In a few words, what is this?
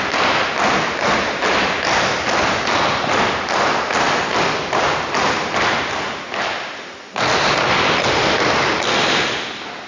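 footsteps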